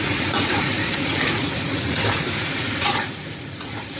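Pork cubes sizzling in a hot stainless steel pan with a splash of water added, stirred with a metal spatula that scrapes and clinks against the pan several times. The sizzle drops briefly a little after three seconds in, then comes back.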